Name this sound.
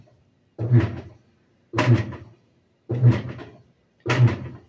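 washing machine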